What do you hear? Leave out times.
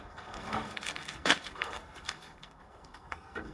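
Scattered clicks, creaks and metal knocks as an old CZ 175 motorcycle is wheeled backwards out of a small trailer towards its ramp.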